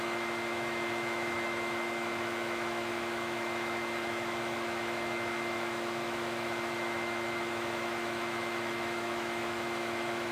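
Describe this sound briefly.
Echo backpack leaf blower's two-stroke engine running at a constant speed: a steady rush of air with a steady hum and whine of fan and engine tones, unchanging throughout.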